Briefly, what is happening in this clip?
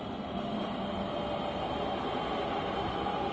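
Class 323 electric multiple unit running past alongside the platform. Its traction motors give a whine of several steady tones over the rumble of wheels on rail, growing louder as the coaches come alongside.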